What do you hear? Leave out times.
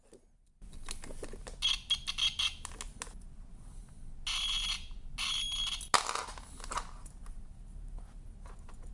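Test probes and a small bimetal disc thermostat handled with clicks and rustles.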